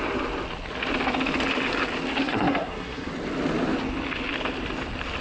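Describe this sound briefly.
Hardtail mountain bike rolling fast down a dirt flow trail: knobbly tyres running over packed dirt and loose stones, swelling and fading with speed through the berms, with scattered knocks and rattles over bumps and wind rushing on the microphone.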